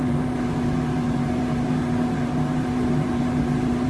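A steady low hum over a faint background hiss, with no other sound events.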